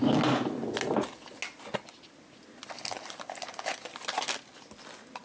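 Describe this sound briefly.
Crinkling cellophane and clicking plastic as a toy test tube's snap-on cap is pulled off and the wrapped figure inside is handled: a few sharp clicks among bursts of rustling.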